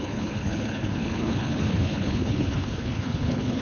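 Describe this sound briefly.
Heavy truck engines running on a muddy road.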